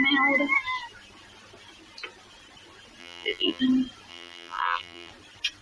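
A kitten's short mew lasting about a second at the start, followed by a few faint clicks and small rustles.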